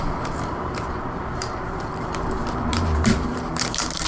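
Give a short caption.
Trading cards being shuffled through by hand, the cards sliding and rustling against each other in two longer bursts, with a few light clicks as cards snap together.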